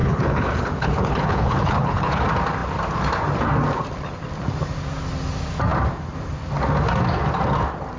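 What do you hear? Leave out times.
Caterpillar 335 Next Gen excavator working, its diesel engine humming steadily under changing load.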